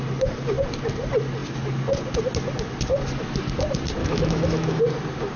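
ASMR mouth sounds: short, squeaky lip chirps made with the fingers at the mouth, several a second at uneven spacing, with light wet clicks between them, imitating small animal or bird calls.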